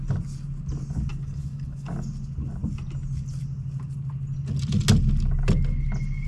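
Scattered light knocks, clicks and rustles of hands working a limb line on an overhanging tree branch from a small boat, with a louder flurry of knocks about four and a half seconds in. A steady low hum runs underneath.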